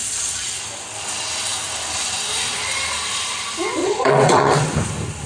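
Pitha batter sizzling on a hot earthenware griddle, a steady hiss. About four and a half seconds in, a couple of loud knocks of utensils.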